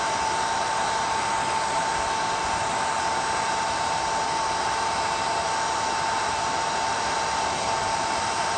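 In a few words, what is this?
hair dryer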